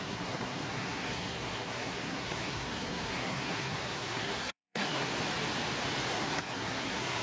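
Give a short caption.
Steady rushing noise of ocean surf.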